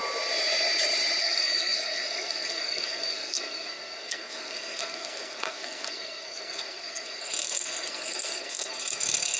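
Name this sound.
welding and scraping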